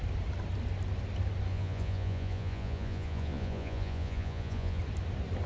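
Shallow stream flowing steadily as water runs back down its bed after a blockage upstream was cleared, with scattered faint small ticks over a steady low rumble.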